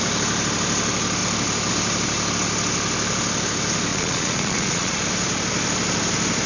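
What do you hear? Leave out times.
Swaraj 735 FE tractor's diesel engine running steadily under load, driving a rice huller through the PTO shaft.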